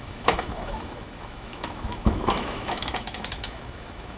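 Hand tools on transmission bolts: a few metal clinks and a knock, then a quick run of ratchet clicks from a socket wrench being swung back and forth on a bellhousing bolt, about two and a half seconds in.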